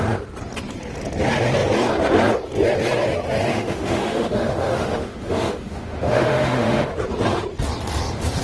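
Stihl FS 220 two-stroke brushcutter cutting grass, its engine revving up and dropping back again and again.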